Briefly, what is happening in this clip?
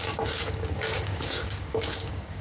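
Snail shells stirred in a wok with a wooden spatula.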